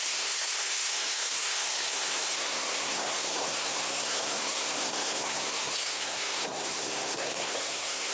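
Heavy rain pouring down onto a wet road and pavement, a loud, steady hiss.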